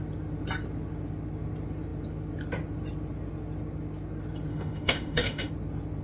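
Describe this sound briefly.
Metal knife and fork clinking and scraping against a dinner plate while food is cut and scooped: a few separate clicks.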